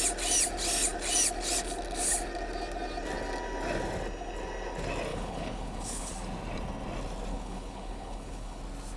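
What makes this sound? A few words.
RC car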